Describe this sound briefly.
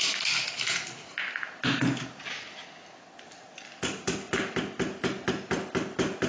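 Small clicks, ticks and scrapes of a flathead screwdriver prying broken plastic remnants out of the plastic socket ends of headlight adjuster rods.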